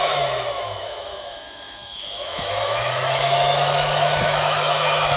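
MPPT solar charge controller humming: a steady electrical hum that fades after about half a second, then swells back up from about two and a half seconds in. The hum is the sign of solar power coming in, rising and falling with the current from the panels.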